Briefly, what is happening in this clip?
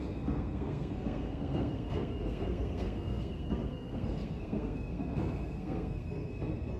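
Subway train running along the track: a steady loud rumble of wheels on rail with repeated sharp clicks over the rail joints.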